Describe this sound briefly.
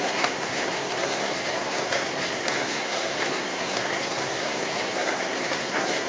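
Potatoes and carrots frying in hot olive oil in a pan: a steady, dense sizzle and crackle.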